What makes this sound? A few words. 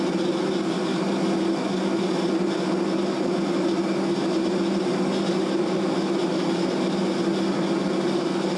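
jet airliner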